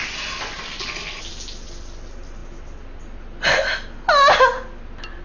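Champagne fizzing and gushing out of a just-opened bottle, a hissing spray that fades away over the first second or so. A woman laughs in short high bursts about four seconds in, and again near the end.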